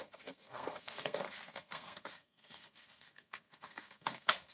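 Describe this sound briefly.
A cardboard gift box being handled and opened by hand: irregular scraping and sharp clicks of cardboard and packaging.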